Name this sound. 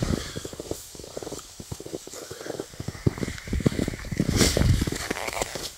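footsteps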